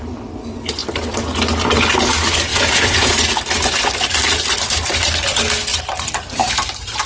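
Soaked rice being poured into a pot of rolling-boil salted water. About a second in, a loud rushing, splashing hiss starts and runs for some six seconds before dropping away near the end.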